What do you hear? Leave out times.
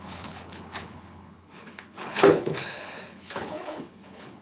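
Sheet-metal bracket being set into place on a skid steer's frame: clatter and knocks of metal on metal. A few single knocks come first.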